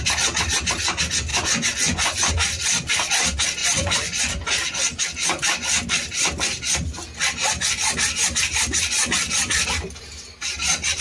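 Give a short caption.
Hacksaw cutting through an old metal water supply pipe with quick, steady back-and-forth strokes.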